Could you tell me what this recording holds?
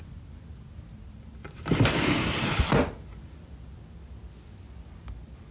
Sound effects > Objects / House appliances
Tallboy Dresser Open and Close
A tallboy wooden dresser is opened and closed in a bedroom.